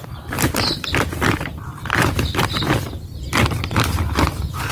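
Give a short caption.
Irregular crinkling and rustling of a black plastic polybag as hands press and scrape soil into it.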